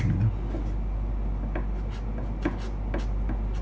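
Small handling noises on a wooden workbench: scattered light clicks and taps, a few each second, with a little rubbing, over a low steady hum.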